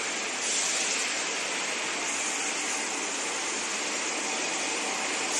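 Glass lid cleaning machine running: a loud, steady mechanical noise with an even hiss, with no breaks or knocks.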